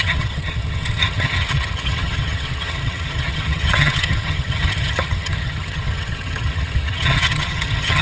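Mountain bike rolling fast down dusty dirt singletrack: tyres crunching over dirt and small rocks with the frame and drivetrain rattling, a few sharp knocks, and a low rumble of wind on the microphone.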